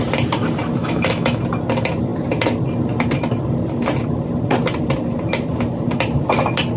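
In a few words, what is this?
spatula on pot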